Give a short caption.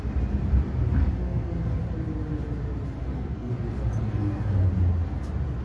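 MTR M-Train electric multiple unit slowing into a station, heard from inside the car by the doors: the traction motor whine falls steadily in pitch over a low rumble of wheels on rail as the train brakes to a stop.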